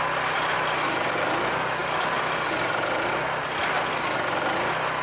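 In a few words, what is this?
engine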